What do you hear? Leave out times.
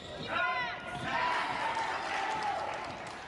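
Basketball dribbling on a hardwood gym floor during play, with players' and spectators' voices and shouts ringing around a large echoing gym.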